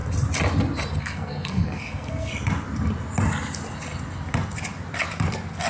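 Basketball bouncing on an asphalt court: about half a dozen sharp bounces at uneven intervals, as a player dribbles.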